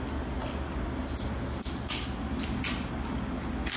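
Crisp chicharon (deep-fried pork cracklings) crunching as they are bitten and chewed: several sharp, irregular crunches, the loudest about two seconds in, over a steady low hum.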